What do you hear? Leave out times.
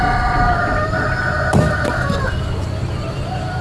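A machete chopping cassava stems on a wooden block.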